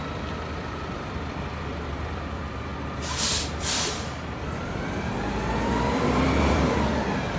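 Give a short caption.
Mack LEU front-loader garbage truck's diesel engine running and revving, with a hydraulic whine that rises and falls as the front forks work the McNeilus carry can.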